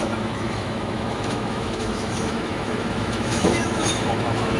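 Mercedes-Benz Citaro C2 city bus running with a steady engine drone and rattling, with a sharp knock about three and a half seconds in.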